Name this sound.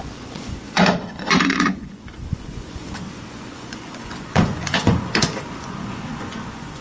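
microwave oven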